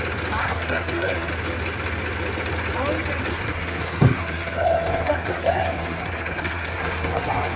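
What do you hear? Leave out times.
Eicher diesel tractor engine running hard close by, its pitch rising and falling as it tips its loaded trolley.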